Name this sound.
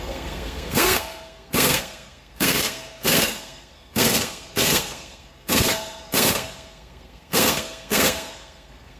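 impact wrench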